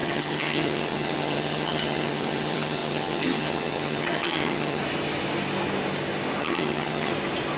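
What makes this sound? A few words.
tool taps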